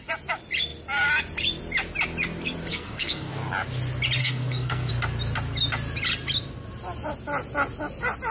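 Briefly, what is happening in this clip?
Javan myna (jalak kebo) singing in long, rapid runs of clicks, whistled glides and harsh chattering notes, over a steady high hiss.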